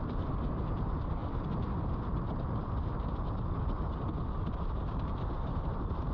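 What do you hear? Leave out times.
Wind buffeting the action camera's microphone and a slalom windsurf board's hull rattling across chop while planing at about 55–60 km/h: a loud, steady rushing and rumbling with no let-up.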